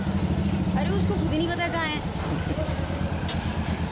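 A vehicle engine running steadily in street traffic, a low even hum, with people's voices over it about a second in.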